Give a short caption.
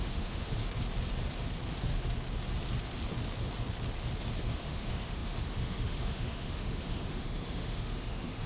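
Road noise inside a moving car's cabin on a wet road.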